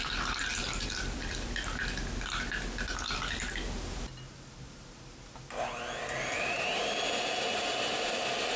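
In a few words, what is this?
hand mixer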